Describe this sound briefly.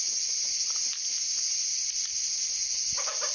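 Steady high-pitched chorus of insects buzzing, with chickens clucking faintly now and then.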